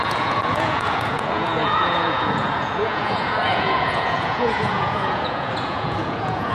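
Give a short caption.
An indoor volleyball match in a large gym: the ball is struck and hits the court, with players' and spectators' voices over the top.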